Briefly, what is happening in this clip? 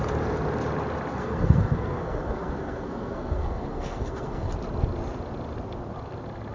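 Outdoor ambience on a handheld camera microphone.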